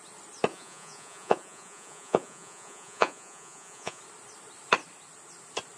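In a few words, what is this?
post pounding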